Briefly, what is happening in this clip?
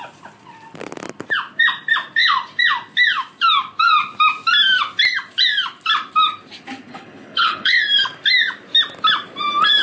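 A rough collie puppy yapping.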